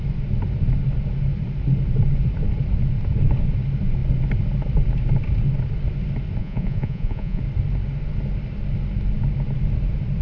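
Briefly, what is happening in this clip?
Toyota Land Cruiser 80 Series inline-six engine running at a steady low drone while the truck drives the trail, with occasional faint knocks and rattles.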